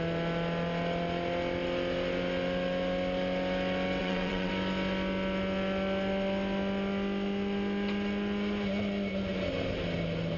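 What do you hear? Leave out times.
Porsche 924 race car's four-cylinder engine heard from inside the cabin, pulling hard with its pitch climbing slowly.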